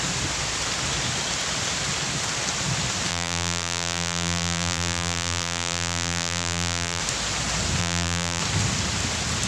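Steady rain falling, an even hiss with no pauses.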